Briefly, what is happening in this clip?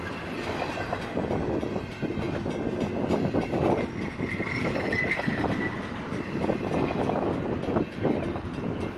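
Double-stack intermodal container freight train passing at close range: the steady running noise of its wheels and cars going by.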